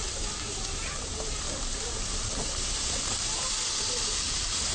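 Milk pouring in a thin stream from a plastic bag into a large aluminium pot of liquid kulfi mix, a steady splashing hiss that grows a little louder past the middle.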